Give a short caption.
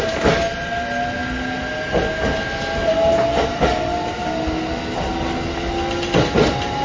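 Shinano Railway SR1 series electric train accelerating away from a station, heard from inside the car: the traction motor whine rises steadily in pitch as it speeds up, with pairs of wheel clicks over rail joints and points.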